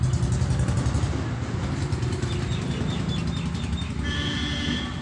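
An engine running close by: a steady low rumble with fine rapid pulsing. A high-pitched steady tone of several notes joins about four seconds in.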